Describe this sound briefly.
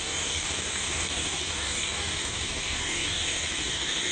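Steady, even drone of running sawmill machinery, a low engine-like hum that does not change.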